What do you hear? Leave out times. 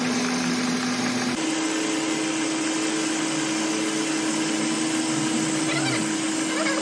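Metal lathe running, turning a piston blank, with a steady motor hum over machining noise. The hum jumps to a new pitch abruptly several times.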